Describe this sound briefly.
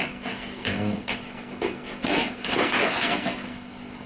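Parts and packaging being handled while spare parts are unpacked from a parcel.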